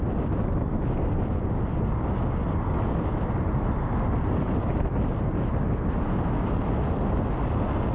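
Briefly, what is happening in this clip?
Steady road and wind noise of a car driving at speed on a highway.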